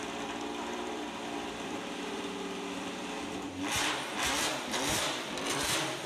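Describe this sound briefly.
Ford Supervan 3's early-1990s Cosworth V8 Formula 1 engine running at idle and being revved in short sharp blips.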